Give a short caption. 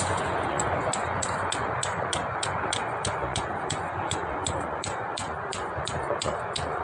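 Steady road-traffic noise from a highway bridge.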